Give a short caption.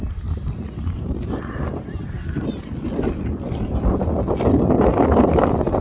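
Wind noise on the microphone, a steady low churning that runs throughout, with indistinct voices of people nearby.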